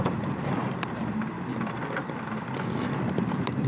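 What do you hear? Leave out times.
Rain falling steadily, with three sharp taps.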